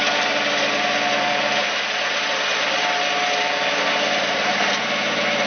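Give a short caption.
Mini crawler tractor's two-cylinder 954 cc diesel engine running under load while it drives a Zanon TML 115 flail mower, which shreds grass and brush with a steady whirring hum.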